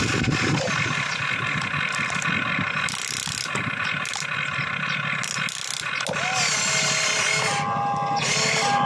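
Motors and gears of a toy RC excavator whining steadily as it digs and raises its arm, the pitch bending up and down in the second half, with several short louder bursts of harsh noise in the middle.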